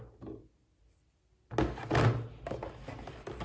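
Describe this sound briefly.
Plastic skincare bottles and tubes being picked up and set down one by one in a clear plastic storage bin: about twenty separate knocks, some in quick pairs, with short silent pauses between groups.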